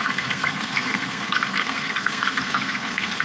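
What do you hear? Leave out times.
Whole dorado fish deep-frying in a pan of hot oil, the oil sizzling and crackling steadily.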